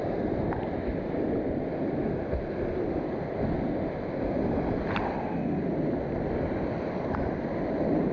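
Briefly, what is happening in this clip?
Whitewater rapids of a creek rushing loudly and steadily around a kayak running the drop. A few sharp clicks come through.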